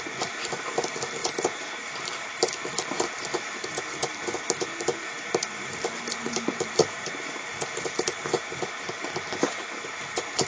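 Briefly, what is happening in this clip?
Small repair tools scraping and clicking against a smartphone's body: a run of irregular light clicks and scrapes over a steady hiss.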